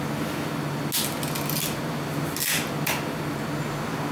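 Pentax ME 35mm SLR camera clicking as it is handled: a sharp click about a second in, followed by a run of faint ticks, then two more clicks a little past halfway.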